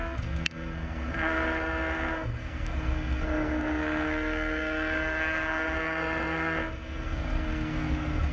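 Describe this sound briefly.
Toyota Starlet race car's 1.3-litre 4E-FE four-cylinder engine driven hard on track. Its pitch climbs under acceleration and drops abruptly at each of several gear changes and lifts, over constant road and wind noise.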